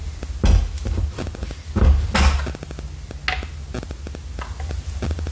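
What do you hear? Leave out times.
Handling noise from a Milwaukee M18 FUEL cordless angle grinder that is not running: a handful of sharp plastic clicks and knocks as it is turned in the hand and its paddle switch and lock-off lever are pressed, over a low steady hum.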